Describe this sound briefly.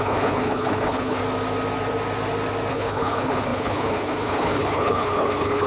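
Tractor-powered wheat thresher running steadily as wheat is fed into it, together with the tractor's engine: a loud, even mechanical drone with a hum whose pitch wavers slightly.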